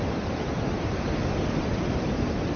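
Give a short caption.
Steady rush of ocean surf along the beach, mixed with wind.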